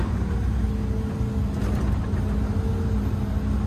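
Old Hitachi hydraulic excavator's diesel engine running steadily under the operator's seat as the arm and bucket work, heard from inside the cab, with a fainter higher hum that comes and goes and a few light clicks.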